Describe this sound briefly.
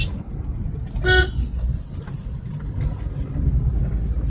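Car driving on a hill road, with the engine, tyres and wind making a steady low rumble heard from inside the cabin.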